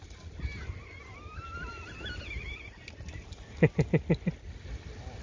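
A man's short burst of laughter, about five quick laughs, some three and a half seconds in. Before it a faint, high, wavering call is heard.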